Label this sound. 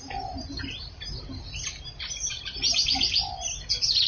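bird chicks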